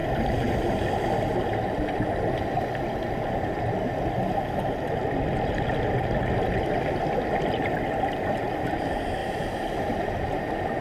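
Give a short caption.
Underwater ambience heard through a diving camera's housing: a steady, muffled rushing noise.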